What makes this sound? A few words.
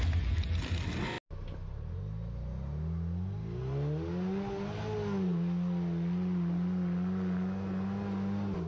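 truck engine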